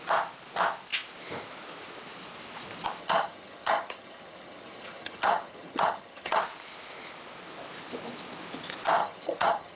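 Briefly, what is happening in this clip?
Small hammer tapping a punch into a silver sheet set in chaser's pitch, matting the background of an engraved design.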